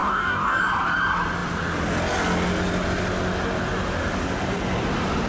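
Siren of a Scania turntable ladder fire engine on a fast yelp, sweeping up and down about twice a second, which cuts off about one and a half seconds in, leaving the rumble of the heavy diesel engine and traffic. Near the end the siren starts to rise again.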